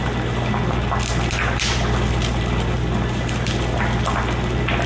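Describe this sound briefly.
Wooden chopsticks handling soft, wet slices of cooked beef and laying them in a ceramic bowl: small scattered clicks and soft wet sounds.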